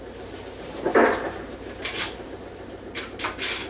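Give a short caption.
Kitchen handling sounds: a few light clicks and knocks.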